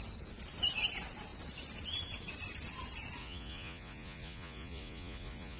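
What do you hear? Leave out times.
A loud, steady chorus of insects: a dense, high-pitched buzz with a fast pulse, unbroken throughout. Faint short chirps sound now and then beneath it.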